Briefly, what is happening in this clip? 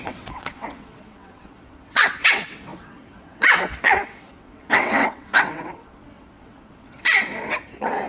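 A puppy barking in short, sharp yaps, about a dozen in small groups of one to three, some with a growl in them.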